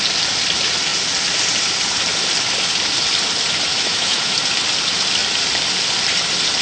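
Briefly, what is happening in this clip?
Heavy rain falling steadily on flooded fields: a dense, even hiss.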